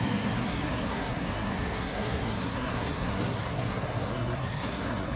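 Case IH tractor pulling a grain cart, its engine running steadily as it drives off across the stubble. A steady low hum in the engine noise drops away about half a second in.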